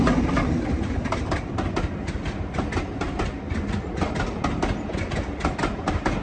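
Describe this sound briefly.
Steam-hauled passenger train passing close by.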